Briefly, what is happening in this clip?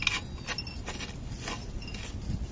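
Light, irregular metal clinks and scrapes of a spanner working the bolts on a water pump's inlet flange while a suction hose is fastened to it.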